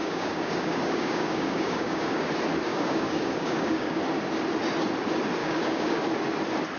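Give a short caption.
New York City subway train running at speed on the 8th Avenue line, heard from inside the car: a steady rumble of wheels on the track over a steady hum, with a few faint clicks.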